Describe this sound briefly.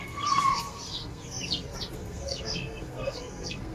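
Chicks peeping continuously: a steady stream of short, high-pitched cheeps, each falling in pitch. Two sharp taps stand out.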